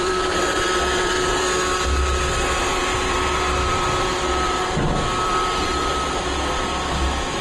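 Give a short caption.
iRobot Roomba robot vacuum running on a tile floor: a steady whir of its motors and brushes with a couple of steady tones in it. A few sharp knocks break through it.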